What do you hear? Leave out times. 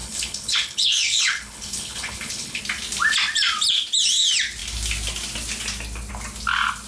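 Black-headed caiques calling excitedly.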